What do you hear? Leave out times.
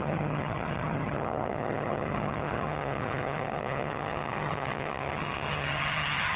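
Boeing 787-8 Dreamliner's Rolls-Royce Trent 1000 turbofans: a steady jet roar as the airliner lands.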